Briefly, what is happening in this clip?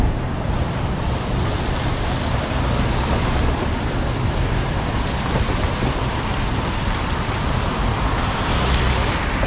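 Steady rush of wind buffeting an action camera's microphone on a moving electric scooter, with a constant hiss from the rain-wet street under it.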